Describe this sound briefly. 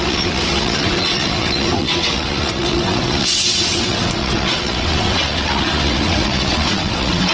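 Diesel engines of asphalt-paving machinery running, with a Bobcat S130 skid-steer loader revving up and down as it works.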